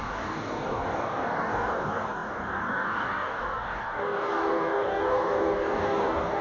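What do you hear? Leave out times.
CSX locomotive's multi-tone air horn sounding for a grade crossing: a chord of several tones blown long, long, short, long.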